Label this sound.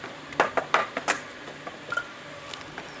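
firewood processor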